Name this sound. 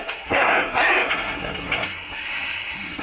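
plastic bag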